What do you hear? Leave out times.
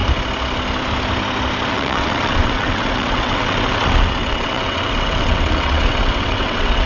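Fire engine running at idle, a steady engine hum with irregular low rumbling underneath.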